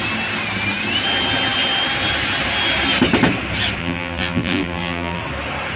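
Cordless drill driving in a headrest mounting screw: a steady motor whine, rising slightly in pitch, for about three and a half seconds, then stopping, followed by a few sharp knocks.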